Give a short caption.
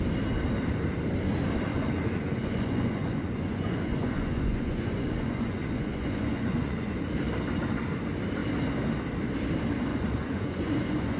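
Intermodal freight train wagons rolling past close by: a steady rumble of wheels on rail, with wheels clicking over rail joints at a regular beat and a faint steady high ringing from the wheels.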